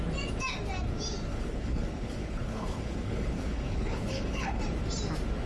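Passengers' voices talking inside the cabin of a Linkker LM312 electric bus. Under them runs the bus's steady low road rumble.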